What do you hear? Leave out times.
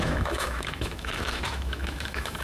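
Parchment paper crinkling and rustling in irregular bursts as a rolled sheet of tart dough on it is handled and turned over onto a tart pan.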